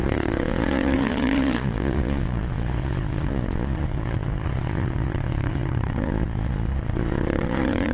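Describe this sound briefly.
Motocross bike engine ridden hard, revving up and falling back again and again through the gears and corners.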